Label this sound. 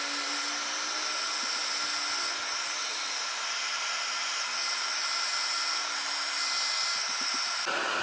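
heat tool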